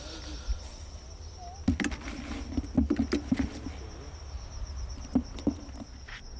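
Insects chirring in a steady, high, finely pulsing drone, with several sharp knocks and taps about two, three and five and a half seconds in.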